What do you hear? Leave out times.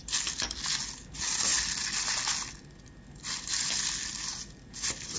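Metal chopsticks clicking and clinking against an open tuna can.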